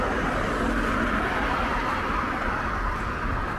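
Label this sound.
car traffic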